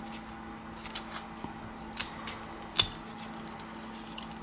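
A few small, sharp clicks of steel tweezers and the back camera's snap-on connector being worked loose from a Samsung Galaxy A40 motherboard, the sharpest about three seconds in, over a faint steady hum.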